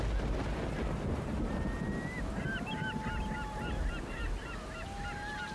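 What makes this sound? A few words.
birds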